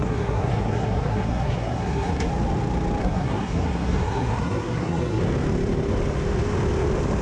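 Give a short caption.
Onboard sound of a Sodi RT8 rental go-kart's engine running under throttle, its pitch rising and falling with speed through the corners, with other karts' engines running alongside.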